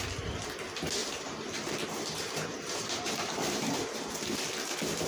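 Cardboard carton rustling and scraping, with a few short knocks, as hands grip a heavy tubular inverter battery inside the box to lift it out.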